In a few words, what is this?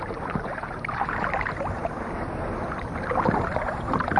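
water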